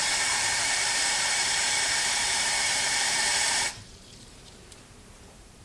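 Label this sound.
water tap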